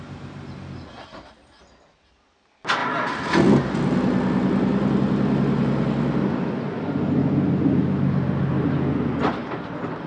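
Sports car engine idling, then falling away to near silence about one and a half seconds in. It starts again about three seconds in with a brief rev and settles into a steady idle. A sharp click comes near the end.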